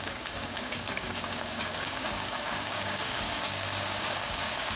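Corn tortillas deep-frying in hot oil in a cast-iron skillet: a steady sizzling hiss with scattered pops and crackles, growing a little louder.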